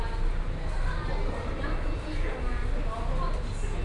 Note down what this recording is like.
in the McDonald's fast food restaurant, Binaural recordings, Zoom H4n+ Soundman OKM II ( SoundMap20140117- 6)